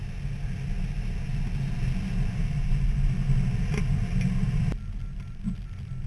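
Wind rushing over the glider-mounted camera's microphone in flight, a steady low rumbling buffet. About five seconds in the sound drops abruptly and a faint repeating high beep starts.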